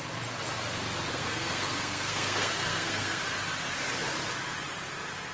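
Road traffic: a steady low engine rumble, swelling as a vehicle passes a little before halfway.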